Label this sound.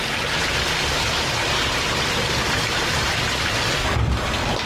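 wok cooking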